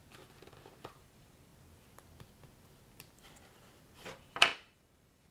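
Hands building with knock-off LEGO-style plastic bricks and Technic parts: scattered light plastic clicks and taps, then two louder bursts of plastic handling near the end, the second the loudest.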